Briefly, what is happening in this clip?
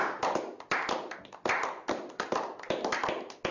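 A small group clapping.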